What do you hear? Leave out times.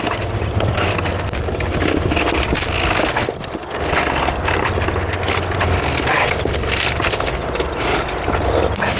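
Irregular scraping and scrubbing strokes on the wooden surface of an old water-damaged table, with scattered sharp knocks and handling bumps.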